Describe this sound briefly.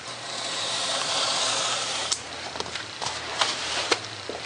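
Hobby knife blade drawn through foam board along a plastic ruler.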